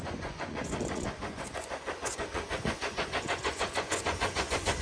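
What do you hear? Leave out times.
Red carriages of a steam-hauled train rolling past close by, with a continuous wheel rumble.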